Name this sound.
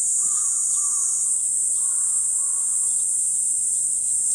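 cicada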